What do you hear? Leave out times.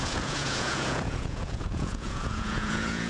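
Racing go-kart's two-stroke engine running hard at speed, its pitch rising as it accelerates and dropping as it slows for corners, several times over.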